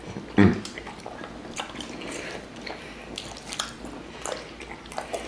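Close-miked eating sounds from a saucy hot wing boil: chewing, wet squishes and small smacking clicks scattered throughout, with one louder burst about half a second in.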